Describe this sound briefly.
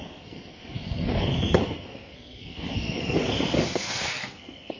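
Fireworks going off in the sky.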